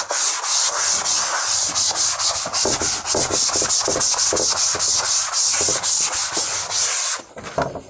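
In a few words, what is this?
chalkboard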